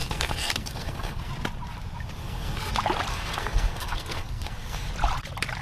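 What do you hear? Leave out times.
Corn plants rustling and crackling as ears are handled and picked among the leaves, with bare feet sloshing through shallow muddy water.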